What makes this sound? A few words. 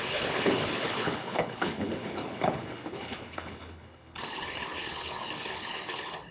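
telephone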